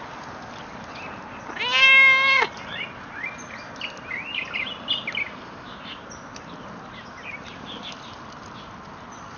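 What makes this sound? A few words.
cat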